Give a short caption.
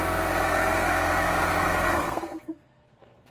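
Compressed air rushing from a blow gun over the steady hum of a running motor, blowing powder-coat powder off a workbench.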